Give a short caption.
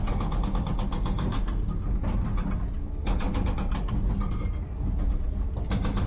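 Excavator-mounted hydraulic breaker hammering concrete rubble in rapid repeated blows, with a few brief pauses, over the excavator's diesel engine running. Heard from inside the excavator cab.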